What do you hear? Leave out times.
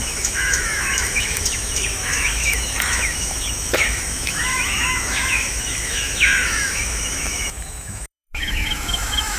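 Outdoor evening ambience of birds chirping and calling, over a steady high drone of insects.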